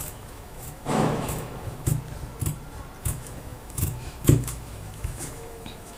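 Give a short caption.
Scissors cutting through stretchy velvet fabric: a run of faint, irregular snips.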